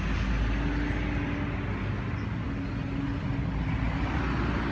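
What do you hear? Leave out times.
Background road traffic.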